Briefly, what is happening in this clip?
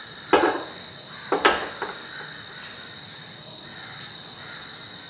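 Butter melting and foaming in a hot nonstick frying pan, sizzling steadily. A few short, sharp, louder sounds cut in over it in groups of two or three.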